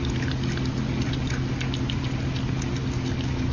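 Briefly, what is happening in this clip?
A cat eating wet raw rabbit food.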